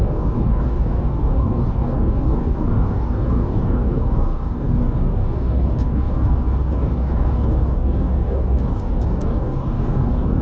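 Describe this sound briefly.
A car driving along a city road: steady tyre and engine rumble with a faint steady high tone, and no change in level throughout.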